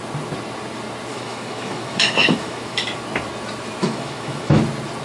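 Drumsticks striking a drum kit in a few scattered, irregular strokes: light, bright hits from about one and a half seconds in, and one louder, fuller drum hit near the end.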